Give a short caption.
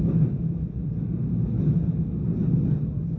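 Seoul Subway Line 4 Korail electric train running through a tunnel, with a loud, steady rumble of wheels on rails heard from inside the train.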